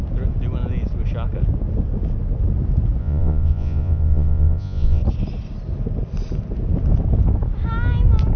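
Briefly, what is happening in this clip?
Wind buffeting the microphone of a camera on a parasail tow bar, moving over the sea, as a steady low rumble, with short bursts of voices now and then.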